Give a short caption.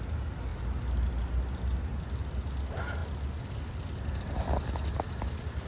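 2016 Haulotte electric boom lift running with its boom raised: a steady low rumble.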